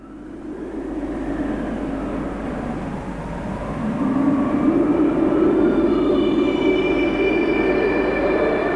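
Electric trumpet played through effects: a rough, rumbling drone with faint wavering higher tones, fading in from silence. Near the end a conch shell trumpet (horagai) starts a held, steady note.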